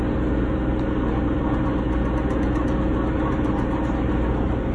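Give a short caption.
Steady low hum of running sign-shop machinery, the wide-format printer and vinyl cutter.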